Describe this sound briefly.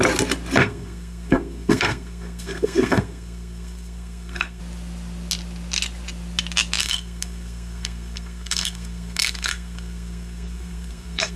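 Scattered clicks, taps and knocks of small metal parts being handled and fitted by hand: machine screws and a turned aluminium mount body against a plastic clamp plate and a wooden bench.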